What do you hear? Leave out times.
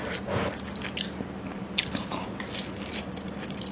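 Close-miked eating of puri with curry: wet chewing, lip smacks, mouth clicks and soft crunches of the fried bread, irregular throughout.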